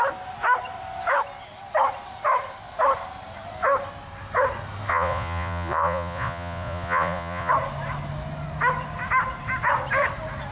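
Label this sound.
dog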